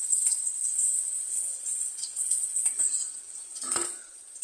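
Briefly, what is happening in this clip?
Batter-coated susiyam dumplings sizzling as they deep-fry in hot oil in a steel kadai. A slotted steel ladle scrapes and knocks sharply against the pan a few times as the fried dumplings are lifted out.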